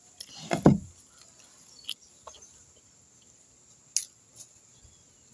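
Small clicks and mouth sounds of someone eating with their fingers and chewing, with one louder dull thump about a second in.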